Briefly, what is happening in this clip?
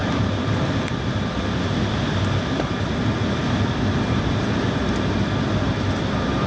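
Steady cabin noise inside an Embraer 170 airliner on final approach: a deep rumble of airflow and its two GE CF34 turbofans, with a few faint steady engine tones above it.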